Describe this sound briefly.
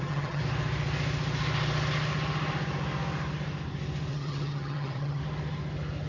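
Metra EMD F40PH diesel locomotive's engine running under load as it pushes a commuter train away, a steady low drone that slowly fades.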